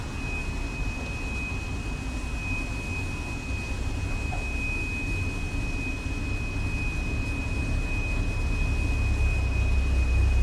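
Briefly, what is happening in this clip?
LPG dispenser pump filling a refillable gas bottle: a steady high-pitched tone over a low hum.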